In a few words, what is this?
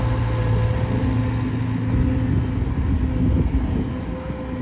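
track loader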